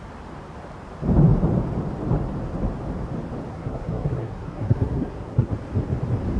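Thunder. A low rumble breaks into a sudden loud clap about half a second in, then rolls on as a deep rumble with a few further cracks.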